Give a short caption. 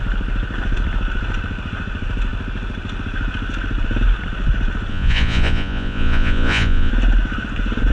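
Enduro motorcycle engine running steadily while the bike picks its way over a rocky trail, with scattered knocks, clatter and low thumps from the bike jolting over stones.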